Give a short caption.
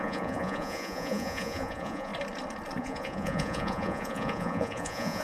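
Scuba diver breathing through a regulator underwater.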